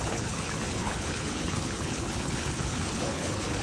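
Steady rain falling on a wet paved street.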